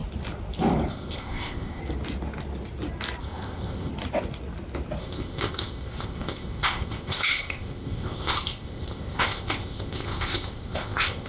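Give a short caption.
Close-miked eating of a chicken adobo drumstick: soft, wet chewing and biting with irregular mouth clicks and smacks.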